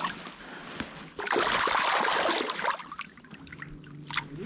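A hooked cutthroat trout splashing and thrashing in shallow water at the shore for about a second and a half, with the water lapping around it before and after.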